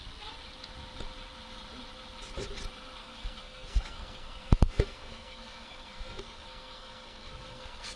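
Addmotor M60 e-bike's rear hub motor whining at a steady pitch as the lifted rear wheel spins under throttle. A couple of sharp clicks come about halfway through.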